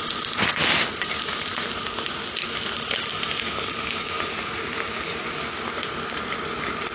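Egg in the hole, olive-oil-soaked bread with an egg, frying in a nonstick pan: a steady sizzle with scattered crackling pops, and one louder rush about half a second in.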